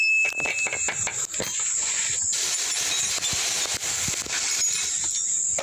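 Clicks and knocks of a hand tool working on a mini chainsaw's body during disassembly, over a steady high insect chorus. For about two seconds in the middle a crinkling rustle, a plastic bag being handled.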